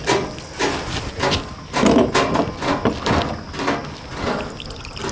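Irregular soft knocks and scuffs of footsteps on a straw-strewn dirt floor, with a louder knock about two seconds in.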